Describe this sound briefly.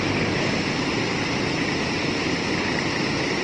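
Water pouring steadily over a concrete weir and churning among rocks, a constant rushing.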